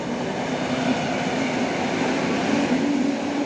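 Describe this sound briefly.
A Polregio EN57AL electric multiple unit passes along the platform.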